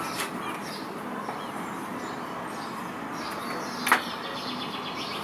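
Steady rushing noise of storm wind in the trees, with birds chirping now and then. A single sharp knock about four seconds in.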